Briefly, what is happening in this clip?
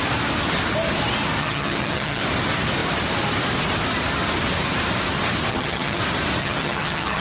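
Steady rushing of a large waterfall: an even, unbroken noise of falling water.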